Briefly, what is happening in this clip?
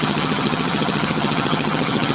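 Engine-driven homemade circular sawmill running steadily, its blade ripping teak boards.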